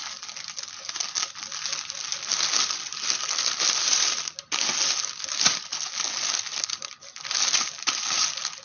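Plastic packaging crinkling and rustling as hands pull a dress in a clear plastic bag out of a plastic courier mailer, with a brief pause about halfway through.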